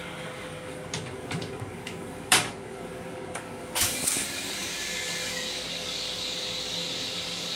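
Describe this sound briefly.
M7 railcar toilet starting its flush cycle.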